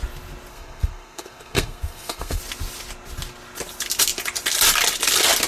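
Plastic foil wrapper of a trading-card pack being crinkled and torn open, the tearing loudest near the end. A couple of sharp clicks come first.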